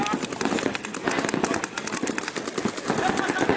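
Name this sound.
paintball marker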